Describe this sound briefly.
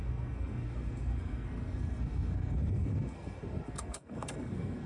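Cab door handle and latch of a 1984 Peterbilt 362 cabover being worked.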